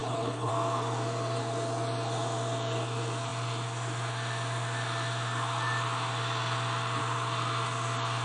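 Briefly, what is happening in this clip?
Metal lathe running at a steady speed while its cutting tool takes a cut on a spinning round bar: a steady motor hum and whir with one constant tone, unchanging throughout.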